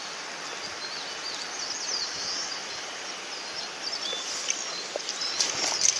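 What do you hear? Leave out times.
Steady outdoor hiss, likely wind through grass and trees, with birds chirping briefly several times and a few light knocks.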